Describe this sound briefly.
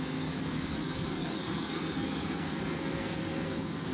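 Hidromek HMK 300LC-3 excavator's diesel engine running steadily.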